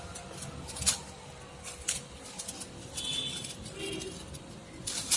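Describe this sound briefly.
Paper rustling and crinkling as a fringed strip of craft paper is handled and rolled up by hand, with a few sharp crackles.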